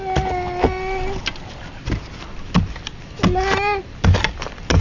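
A high-pitched voice calling in drawn-out, wordless notes, one held for over a second near the start and a rising-and-falling call about three and a half seconds in, over irregular sharp knocks.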